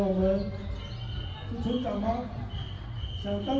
School and community residents sports competition
4 April 2018, ~09:00